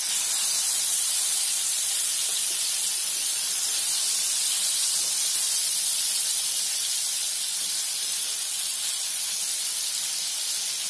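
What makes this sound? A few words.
frying food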